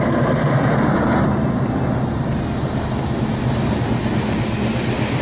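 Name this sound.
diesel train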